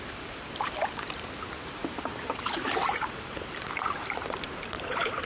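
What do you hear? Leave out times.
Splashing and sloshing in a shallow stream as a stick prods the water, with scattered sharp knocks, over a steady trickle of running water.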